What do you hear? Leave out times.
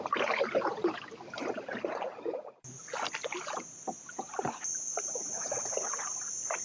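Kayak paddle strokes: the blades splashing and dripping water, with a few sharp knocks of the paddle.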